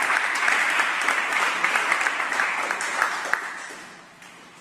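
Group of people applauding, the clapping dying away about three and a half seconds in.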